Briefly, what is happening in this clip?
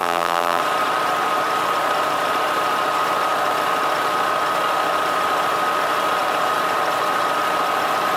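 Milling machine running in reverse, with a steady high whine, while a flipped-around single-point cutter turns a round boss on a square metal block.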